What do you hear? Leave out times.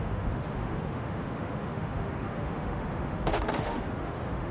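Outdoor ambience.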